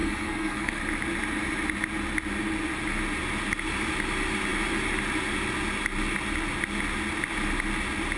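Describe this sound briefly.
Steady cockpit noise of a Panavia Tornado jet in flight: engine and rushing air heard inside the rear cockpit.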